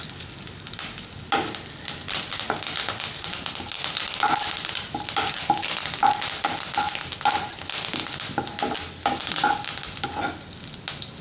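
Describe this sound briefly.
Fresh curry leaves hitting hot oil in a non-stick pan already frying mustard seeds, garlic and dried red chillies: the tempering sizzles and spits with sharp crackles.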